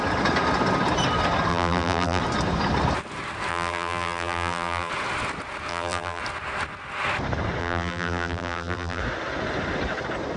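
Steady roar of a burning wildfire with wind, with a few scattered crackling pops, the sound changing abruptly about three and seven seconds in.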